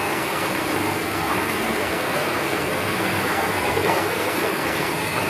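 Steady rush of water from a small artificial waterfall spilling over a rock ledge.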